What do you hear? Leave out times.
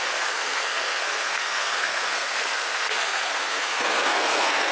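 Water of a small stream running steadily, a soft rushing hiss with a few faint ticks.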